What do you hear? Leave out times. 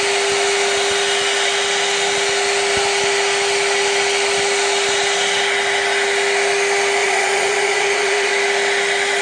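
CNC router spindle running steadily, its cutter carving a relief pattern into a wooden door panel: a constant whine over the hiss of the bit cutting the wood.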